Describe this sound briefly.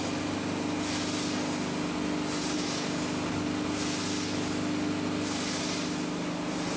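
Injection moulding machine for wax running.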